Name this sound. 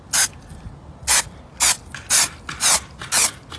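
spray paint can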